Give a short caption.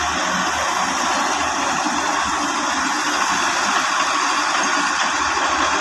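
Diesel engine of a Solar 130 wheeled excavator running steadily as it digs soil.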